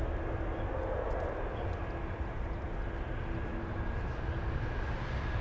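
Airbus A330-300's Rolls-Royce Trent 700 engines at takeoff thrust during the takeoff roll: a steady low rumble with a faint steady whine over it.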